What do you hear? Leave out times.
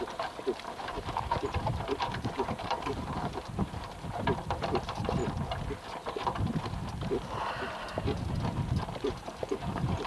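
Hooves of a horse pulling a cart clip-clopping on a dirt track, with irregular knocks from the cart and harness.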